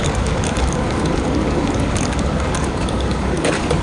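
Bicycle rolling along a rough, patched asphalt road: steady tyre and wind noise with scattered small clicks and rattles, and a few sharper clicks near the end.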